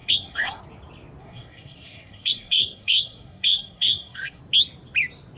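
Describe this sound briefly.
Red-whiskered bulbul giving its flock-gathering call: runs of short, high chirps, each falling in pitch, several in quick succession.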